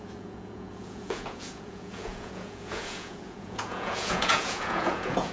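Whirlpool side-by-side refrigerator being rolled out from the wall on its wheels: rolling and rattling noises that grow loudest from about three and a half seconds in until near the end. A steady low hum runs underneath.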